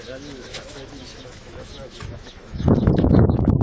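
A dove cooing: a few low, arching notes in the first second or so. About three seconds in, a loud low rumbling noise takes over.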